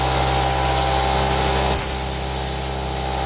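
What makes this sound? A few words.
spray gun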